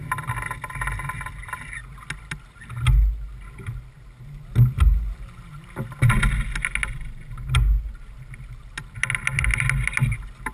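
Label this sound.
boat hull wash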